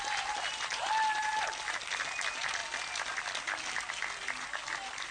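Audience applauding, faint and slowly dying down, with a few voices heard over the clapping.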